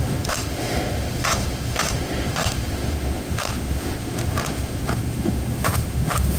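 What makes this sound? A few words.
Rubik's cube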